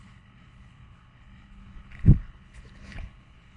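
A large dog moving about on a tile floor right beside the microphone: faint claw ticks, then a heavy thump about two seconds in and a softer one about a second later as the dog bumps against the camera.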